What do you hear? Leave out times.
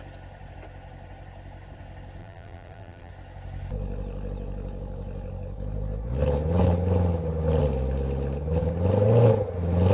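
Chevrolet C7 Corvette's V8 engine running on its first drive after the rebuild: a steady idle.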